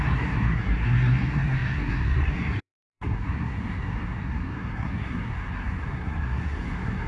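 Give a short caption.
Road traffic: cars running and passing close by, a steady mix of engine hum and tyre noise.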